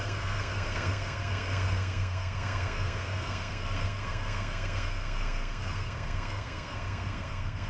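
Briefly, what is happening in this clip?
Steady low rumble of a truck cruising at highway speed, mixed with wind and road noise.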